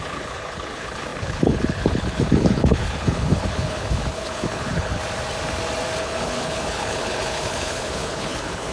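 Wind buffeting a phone microphone in uneven gusts for the first few seconds, then a faint, steady outdoor hum.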